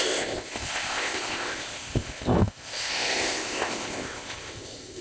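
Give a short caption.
Wind rushing over the microphone and skis sliding and scraping on snow while skiing downhill. It swells and fades in waves.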